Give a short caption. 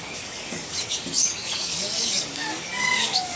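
Many caged songbirds chirping and whistling at once: a dense run of short high calls with a few whistled glides, over faint background voices.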